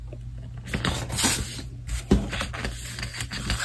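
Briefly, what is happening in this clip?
Sheets of patterned scrapbook paper being flipped over and slid on a table, a dry rustle and scrape of stiff paper.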